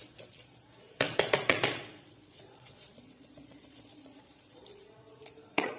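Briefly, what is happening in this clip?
Spice shakers shaken over food.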